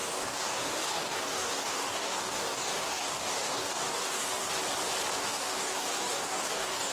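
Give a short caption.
In-flight onboard audio of an FX-79 flying-wing model plane: the steady drone of its motor and pusher propeller, with a faint constant hum under loud, even rushing air noise on the microphone.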